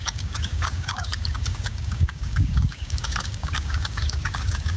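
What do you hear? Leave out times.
A flock of wild turkeys calling with short clucks and purrs, over many small scattered clicks and a steady low rumble.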